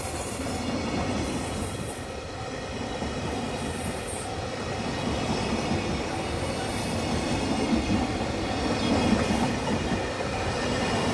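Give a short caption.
Freight train's container flatcars (JR Freight Koki 104) rolling past close by.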